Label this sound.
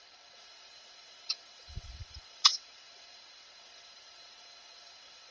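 keyboard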